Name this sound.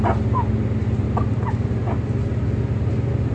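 machine hum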